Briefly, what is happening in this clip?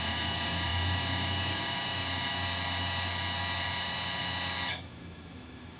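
Celestron CGX equatorial mount's drive motors whining steadily as the mount slews.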